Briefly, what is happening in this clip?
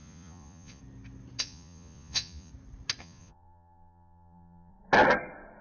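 Chert being struck against the steel of a folding saw, flint-and-steel style: a string of sharp clicks, about nine loud strikes at uneven spacing with fainter ones between, over a steady background hum. The chert's striking edge is worn dull, so it takes many strikes to catch the char cloth.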